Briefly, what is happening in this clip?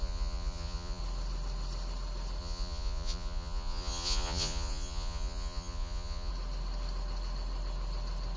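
John Deere 6620 tractor's six-cylinder diesel engine running steadily, heard from inside the cab.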